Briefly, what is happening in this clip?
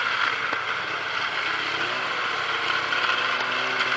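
Snowmobile engine running under way, its pitch wavering early on.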